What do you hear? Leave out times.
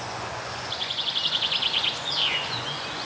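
Birdsong: several birds chirping and trilling.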